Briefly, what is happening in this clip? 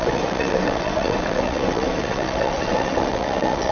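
Home-made white grape wine running from a fermenting jar's tap through a thin tube into a glass wine bottle: a steady trickle of liquid filling the bottle during bottling.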